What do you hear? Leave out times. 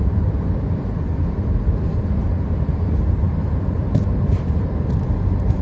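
Steady road and engine rumble inside the cabin of a moving car.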